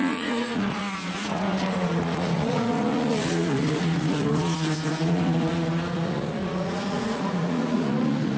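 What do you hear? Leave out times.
Rallycross cars racing through a corner, their engines revving up and dropping back again and again through gear changes and lifts, with tyre squeal as the cars slide.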